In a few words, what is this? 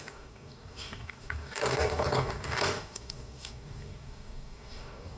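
toy car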